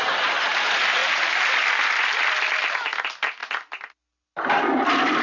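Sitcom studio-audience applause, dying away after about three and a half seconds. After a brief silence, a toilet starts flushing near the end.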